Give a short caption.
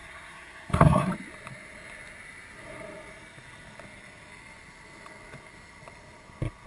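Underwater camera recording.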